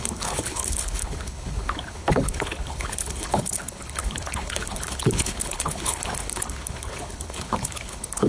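Small waves lapping and slapping against the hull of a small boat, with scattered light knocks every second or two over a steady low wind rumble.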